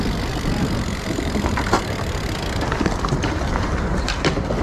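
BMX bike rolling over concrete: a steady tyre rumble with scattered light clicks and knocks from the bike.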